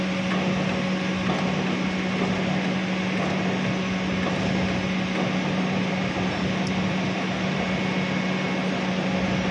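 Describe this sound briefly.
Steady low electric machinery hum with an even wash of mechanical noise, unchanging throughout.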